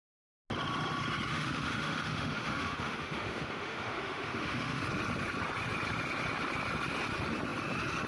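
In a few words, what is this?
vehicle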